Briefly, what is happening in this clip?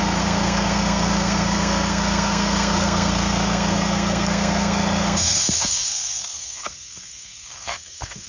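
Husky 4.6-gallon, 1 HP air compressor and blow gun.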